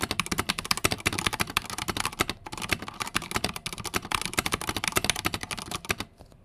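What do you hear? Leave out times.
Typing on a GT68 65% mechanical keyboard with Outemu Red linear switches. A few single keystrokes come first.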